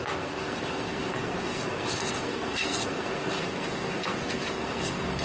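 Wooden whirligig blade being worked into a slot in a poplar hub: a few light scrapes and clicks of wood on wood, the loudest about two and a half seconds in, over a faint steady hum. The blade is a tight fit in the slot.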